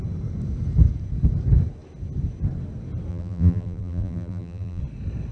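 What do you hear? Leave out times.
Outdoor wind buffeting the microphone: an uneven low rumble that swells in gusts, over a few faint, steady high-pitched tones.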